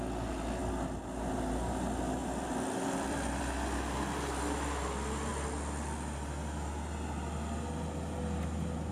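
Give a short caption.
Diesel engine of a Mitsubishi Canter light truck loaded high with oil palm fruit bunches, approaching and passing.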